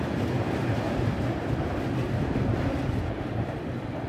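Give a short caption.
Freight train of Eas open wagons rolling past.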